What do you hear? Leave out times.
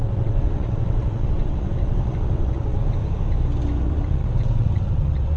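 Semi truck's diesel engine running, heard from inside the cab while the tractor-trailer is driven slowly. Its low rumble rises and falls with the throttle.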